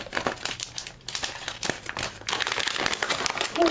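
Clear plastic packaging bag crinkling and crackling as it is handled and opened, with a dense run of irregular crackles.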